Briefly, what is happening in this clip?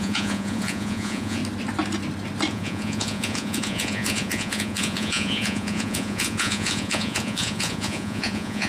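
Irregular light metallic clinks and taps of hand tools and parts, from a manual transmission being worked on, over a steady low hum.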